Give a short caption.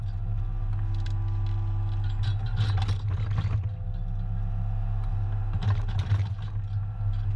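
New Holland mini excavator's diesel engine running steadily under load, with a whine from the hydraulics that shifts in pitch as the boom and bucket move.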